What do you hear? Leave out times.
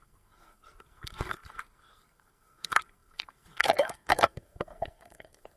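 Sea water splashing and sloshing around a swimmer treading water, slapping against a waterproof camera held at the surface as it dips in and out. The splashes come irregularly.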